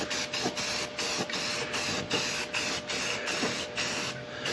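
Aerosol spray-paint can hissing in a rapid series of short pulses, about four or five a second, as a coat of white paint is sprayed onto an outboard's lower unit. The pulses stop shortly before the end.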